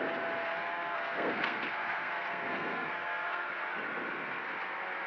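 Ford Fiesta rally car's 1.6-litre engine running steadily at speed, heard from inside the cabin.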